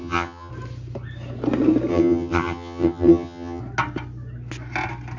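A long metal ladle scraping and clinking against the inside of a large aluminium pot while thick milk-and-rice payesh is stirred: a handful of separate scrapes and knocks over a steady low hum.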